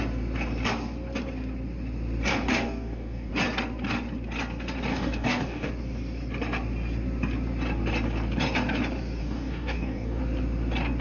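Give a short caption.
Hitachi Zaxis 110 excavator's diesel engine running steadily from the operator's seat, with frequent irregular clanks and knocks as the bucket and its linkage scrape and smooth wet mud.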